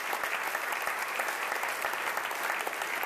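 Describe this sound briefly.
Audience applauding, a long, steady applause from many people clapping at once.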